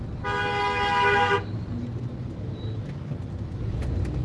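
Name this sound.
car horn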